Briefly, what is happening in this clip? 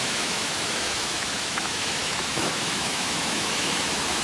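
Steady, even rush of mountain water from a stream or falls in the gorge below the trail.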